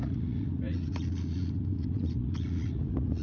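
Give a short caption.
A car engine idling steadily close by, a low even hum. A few sharp clacks of a skateboard deck and wheels on asphalt cut through it as a trick is tried.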